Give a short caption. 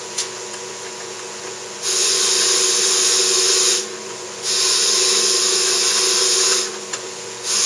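Homemade wooden glass-printer rig being worked by hand.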